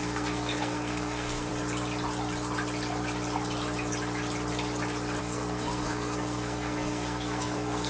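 Water trickling and dripping steadily in a bluegill aquarium, with a steady low hum underneath.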